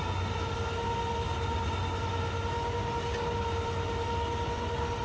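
A motorised winch runs steadily as it raises a ham radio lattice tower: an even whine that holds two pitches over a low hum.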